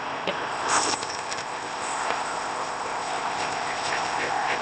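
Metal tag and leash clip on a dog's collar jingling briefly, a quick cluster of chinks about a second in, over a steady faint rustle.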